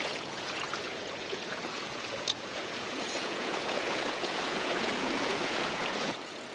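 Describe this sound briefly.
Small waves washing and splashing against the jetty's rocks.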